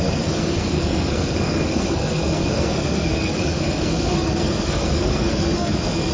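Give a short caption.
Steady hum and rush of a parked airliner's ventilation and power systems at the cabin door.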